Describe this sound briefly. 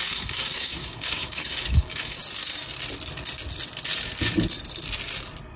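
Dry cat kibble poured from a plastic cup onto a stainless steel tray.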